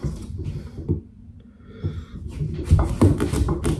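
A kitchen knife sawing through a watermelon's thick rind, with scraping strokes, a short pause about a second in, and then a fast run of crunching and crackling near the end as the melon starts to crack open.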